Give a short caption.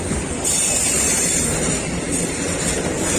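Freight train of tank wagons rolling past close by: a steady noise of wheels running over the rails.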